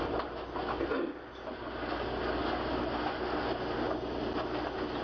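Subway train running through an underground station: a steady, loud rush of wheel and rail noise with a low hum underneath.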